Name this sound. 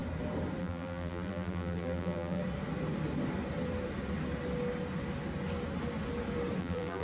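computer fan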